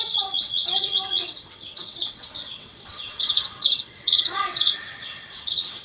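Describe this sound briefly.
Six-day-old chick peeping in quick runs of short, high notes, each note falling in pitch.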